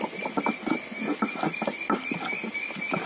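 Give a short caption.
Stone roller grinding cumin and dried red chillies on a flat stone slab (sil-batta): irregular gritty scraping and knocking strokes of stone on stone.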